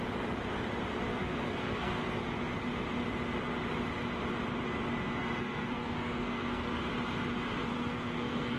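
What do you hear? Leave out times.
Case IH 8240 combine harvester running under load while harvesting wheat: a steady, dense machine drone of engine and threshing gear with a constant hum through it.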